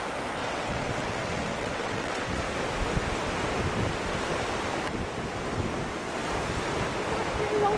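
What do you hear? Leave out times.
Lake Michigan waves breaking on the shore in a steady wash, with wind on the microphone.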